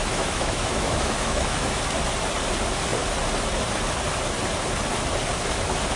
well water surge sewer nearby
recorded with Sony PCM-D50, Tascam DAP1 DAT with AT835 stereo mic, or Zoom H2